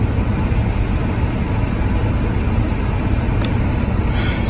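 Steady low road and engine rumble heard inside a moving car's cabin, with a faint click about three and a half seconds in.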